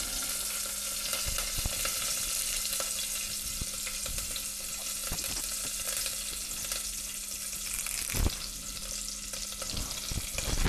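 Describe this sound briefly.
Curry leaves and spices sizzling and crackling in hot oil in a stainless steel pressure cooker.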